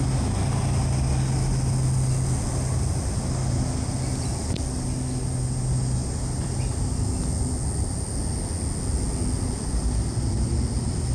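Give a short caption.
Low, distant drone of an aircraft passing high overhead, under a steady high-pitched chirring of insects.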